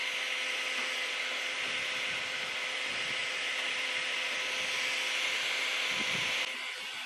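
Electric hot-air gun blowing steadily, a fan motor with a strong hiss of hot air, heating a van's vinyl decal foil to soften the adhesive for peeling. The blowing drops in level about six and a half seconds in.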